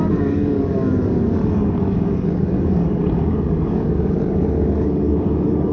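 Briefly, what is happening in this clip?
Motorcycle engine running steadily at cruising speed.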